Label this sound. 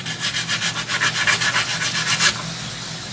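sanding stick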